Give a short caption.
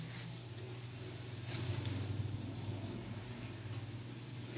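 A few faint scissor snips cutting the hair of a curly lace-front wig.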